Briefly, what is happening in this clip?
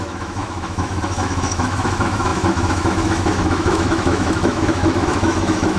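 Shay geared steam locomotive No. 10, built in 1928, working along narrow-gauge track with its log cars, its running noise steady and loud.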